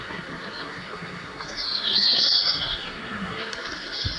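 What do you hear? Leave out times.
A songbird singing three short phrases of fast, trilled notes, faint over a low rumbling background.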